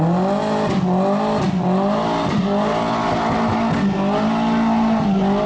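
Car engine revved hard and held at high revs, the pitch dipping briefly and climbing back several times.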